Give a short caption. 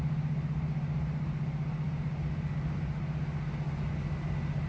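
Steady drone of a British Rail Class 156 Super Sprinter diesel multiple unit heard from inside the passenger saloon while travelling at speed: its underfloor six-cylinder Cummins diesel engine running under power, with wheel and rail noise beneath it.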